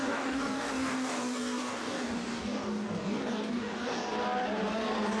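Peugeot 9X8 Le Mans Hypercars' twin-turbocharged V6 engines running at racing speed, the pitch dipping briefly about halfway through and settling a little lower near the end.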